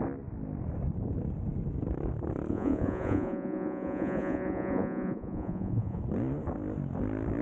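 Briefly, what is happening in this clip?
Motocross bike engines revving hard, the engine note rising and falling again and again with throttle and gear changes, heard from onboard a following bike.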